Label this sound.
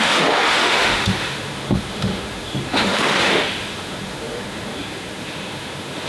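waves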